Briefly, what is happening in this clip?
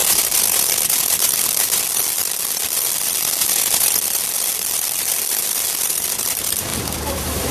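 Ground firework fountain burning: a steady rushing hiss with dense crackling.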